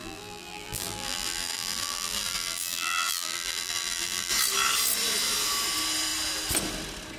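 INB8150 channel letter CNC bending machine working a metal strip: a sharp click about half a second in, then a loud, high-pitched machining noise like a power tool cutting, which stops with another click near the end.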